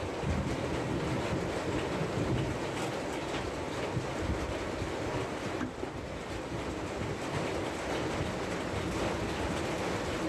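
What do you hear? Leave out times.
Steady rain falling on the hut's roof and splashing into puddles and a rain-filled wheelbarrow: a loud, even hiss that doesn't let up.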